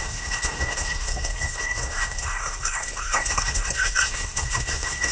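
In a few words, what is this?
puppy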